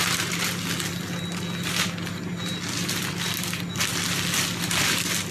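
Thin clear plastic bag crinkling and rustling in several bouts as it is pulled and pressed down over a head.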